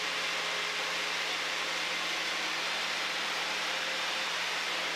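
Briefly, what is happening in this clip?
Light aircraft's propeller engine running steadily in the climb after takeoff, a constant drone under a steady rush of air noise.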